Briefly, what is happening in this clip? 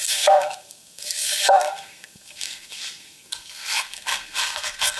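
Sushikiri-style kitchen knife slicing red cabbage into shreds on an end-grain wooden board: crisp cuts, each ending in a knock of the blade on the board.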